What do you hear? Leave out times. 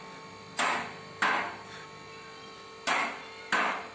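Empty two-post car lift rising.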